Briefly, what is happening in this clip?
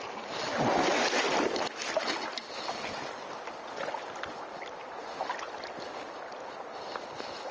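Fast, shallow river water rushing over stones.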